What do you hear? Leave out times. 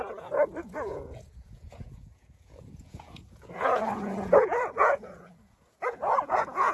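Several Dalmatians barking in bursts during rough group play, with a few yips mixed in.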